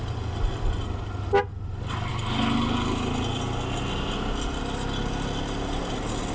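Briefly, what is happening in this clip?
Kawasaki Versys 250 engine running while riding, with steady engine and road noise.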